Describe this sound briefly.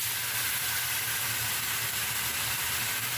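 Wood ear mushrooms, bamboo shoot and shiitake frying in oil in a hot pan and being stirred with a wooden spatula: a steady sizzle with scattered scrapes and taps of the spatula.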